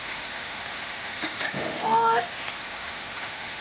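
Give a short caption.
Chicken and carrots sizzling in hot oil in a metal wok: a steady frying hiss.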